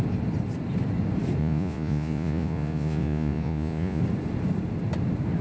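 Steady, deep drone of an Airbus A330 airliner heard from inside the passenger cabin: engine and rushing-air noise on the approach to landing with the flaps extended.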